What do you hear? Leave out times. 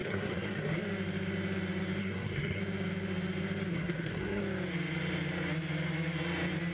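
DJI Phantom quadcopter's motors and propellers running steadily in flight, a buzzing drone whine heard close up from the aircraft itself.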